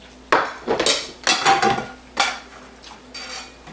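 Serving spoon and cutlery clattering and scraping against ceramic plates and glass serving dishes as food is hastily dished out: a quick run of clatters, the first the loudest, then a few faint knocks near the end.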